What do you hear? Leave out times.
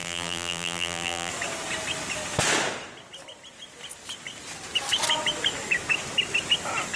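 Chickens calling.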